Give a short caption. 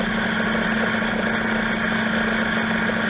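Motorcycle engine running steadily at road speed, heard from a camera mounted on the bike, with wind and road noise over it. The engine note shifts in pitch a couple of times.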